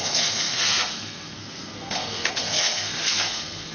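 Double-wire mesh fence welding machine running in its cycle: a burst of hissing, clattering noise comes twice, about two seconds apart, over a steady pulsing low hum.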